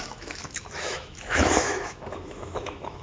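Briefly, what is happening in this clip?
Close-miked chewing of a hand-fed mouthful of rice and pork: irregular wet smacks and clicks, coming in louder spells.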